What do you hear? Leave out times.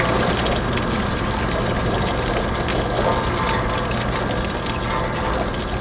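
Water from a garden hose spraying and splashing steadily onto an outdoor air-conditioning condenser unit to cool its compressor, which the technician thinks has overheated and shut off on its internal overload. A steady low hum runs underneath.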